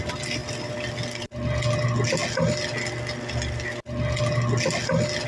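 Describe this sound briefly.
Fried rice frying in a nonstick pan.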